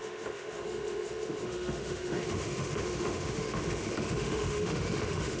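Electric stand mixer running steadily with a level hum, its paddle beating creamed butter and sugar in a metal bowl, with light ticks through it; it stops near the end.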